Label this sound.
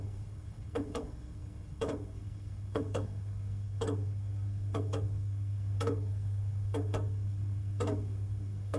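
clock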